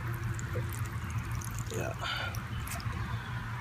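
Water trickling out of the threaded end of a garden hose onto grass as the pump fills during priming; the flow means the pump is full. A steady low hum runs underneath, with a brief rustle about two seconds in.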